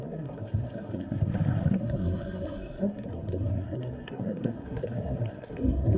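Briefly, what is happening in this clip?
Scuba diver breathing underwater through a regulator.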